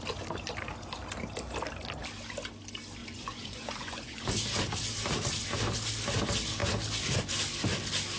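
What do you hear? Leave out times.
Glutinous rice being washed by hand in water in a rice cooker's inner pot.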